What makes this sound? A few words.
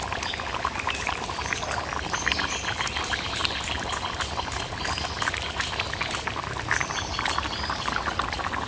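simmering curry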